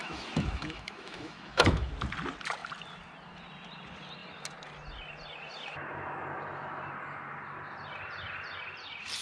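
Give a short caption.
Fishing reel and rod handled from a kayak.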